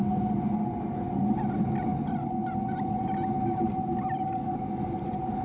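Cable car gondola in motion, heard from inside: a steady, unchanging high whine over a low rumble from the haul rope and running gear.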